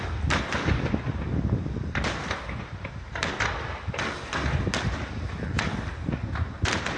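Fireworks display: aerial shells bursting in a fast, irregular run of sharp bangs, a dozen or more, over a continuous low rumble.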